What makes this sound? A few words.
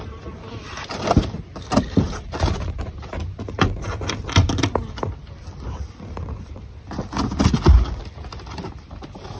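cat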